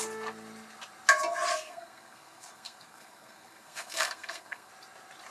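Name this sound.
plastic bag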